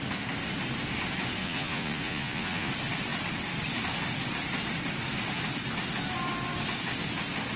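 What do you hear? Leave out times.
ST44 diesel locomotive with its two-stroke V12 engine passing at the head of a freight train.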